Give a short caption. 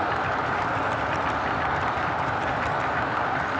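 HO scale model freight cars rolling past on the track: a steady running hiss of the small wheels on the rails, speckled with rapid fine clicking.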